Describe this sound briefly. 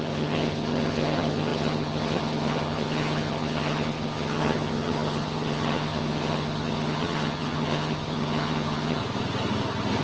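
Small petrol engine running steadily under load, belt-driving a JG 125 multifunction chopper-grinder as it mills feed. The engine's hum blends with the grinder's hiss and rattle.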